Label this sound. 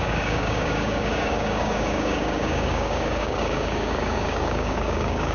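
helicopter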